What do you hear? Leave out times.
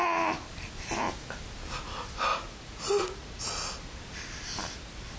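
Baby vocalizing.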